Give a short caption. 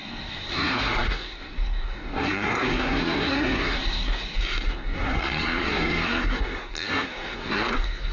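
Yamaha four-stroke motocross bike's engine revving up hard and dropping off again and again as it is ridden over jumps, heard from the rider's helmet camera. There are a few sharp thumps along the way.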